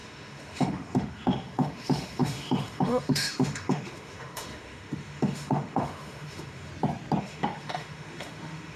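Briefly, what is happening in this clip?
Wooden pestle pounding spices in a clay mortar.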